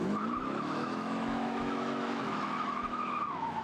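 1970 Dodge Super Bee's 440 Six Pack V8 revving up as the car pulls away hard, with its tires squealing. The engine note climbs in the first half second and then holds, and the squeal lasts about three seconds, dropping in pitch near the end.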